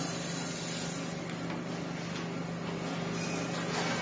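CNC pipe punching machine running: a steady mechanical hum with a high thin whine that fades out after a second and a half, as the steel tube feeds through the punching die, and a sharp metal clack about three and a half seconds in.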